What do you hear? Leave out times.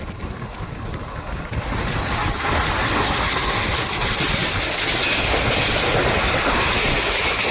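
Running noise of an Indian Railways express coach at about 100–110 km/h, heard through its open door.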